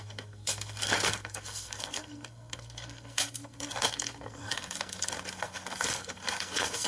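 Cardboard doll packaging being handled: rustling and crinkling with a scatter of sharp clicks and snaps as the doll on its cardboard insert is slid out of the box and worked loose. The loudest snaps come about a second in and again past three seconds.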